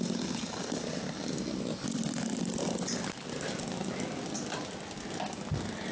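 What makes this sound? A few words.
toy car motor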